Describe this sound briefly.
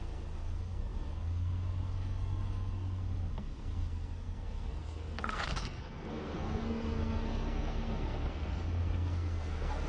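Off-road vehicle driving on a rough trail: a steady low engine rumble under road and wind noise.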